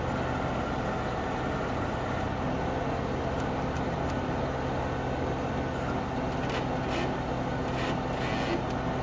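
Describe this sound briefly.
Heavy truck diesel engine idling steadily, an even low hum with no revving.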